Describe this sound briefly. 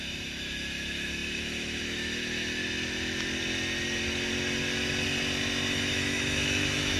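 Polaris Sportsman XP 1000 ATV's twin-cylinder engine running under way.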